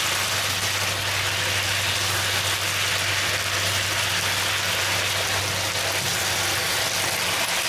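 Sauce sizzling and bubbling steadily in a hot nonstick frying pan as tofu cubes are stirred through it with a spatula; the electric burner under it has just been switched off. One sharp tick near the end.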